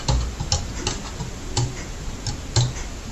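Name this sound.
clicks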